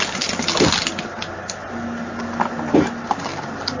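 Clear plastic lure packaging being handled: crinkling for about the first second, then a few sharp clicks and taps of the plastic, the loudest about three seconds in.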